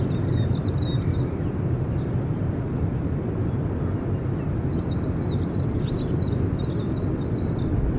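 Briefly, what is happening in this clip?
Steady roar of distant surf breaking on a beach.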